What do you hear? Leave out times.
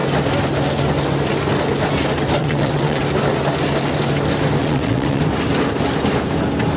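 Vintage threshing mill and Jones stationary baler running together while threshing sheaves: a steady low mechanical hum over a constant rushing noise.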